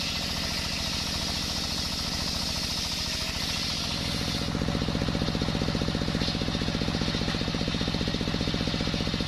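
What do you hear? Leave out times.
Stationary engine running steadily, belt-driving a circular saw blade.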